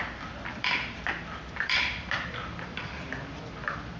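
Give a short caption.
Footsteps of wooden geta sandals clacking on a paved street, a quick uneven run of sharp clacks from more than one walker.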